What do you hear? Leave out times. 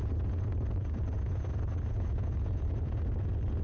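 Helicopter engine and rotor noise heard from on board in flight: a steady, loud, deep drone with a thin high whine above it.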